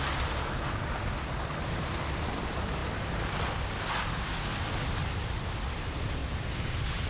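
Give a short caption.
A vehicle driving along a muddy dirt trail.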